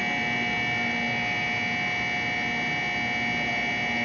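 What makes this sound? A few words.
departure bell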